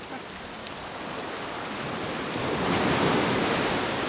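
Ocean surf breaking on a beach: the rush of water builds, crashes loudest about three seconds in, then eases back.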